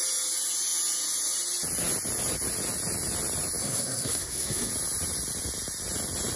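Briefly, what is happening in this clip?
Angle grinder with a thin cut-off disc cutting through sheet metal: a steady high whine with the rasp of the disc in the metal.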